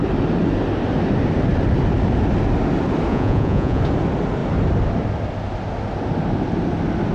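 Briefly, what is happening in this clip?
Ocean surf breaking and washing in a steady roar of noise, with wind rumbling on the microphone.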